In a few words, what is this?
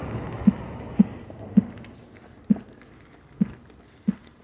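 footsteps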